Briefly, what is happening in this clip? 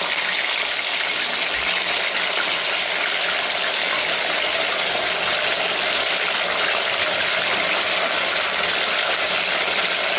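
A metal slotted spoon knocking and scraping against a steel wok in scattered clinks as fried potato fries are lifted out of the oil.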